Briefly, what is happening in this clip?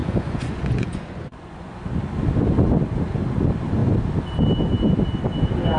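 Low rumble of trains on the line.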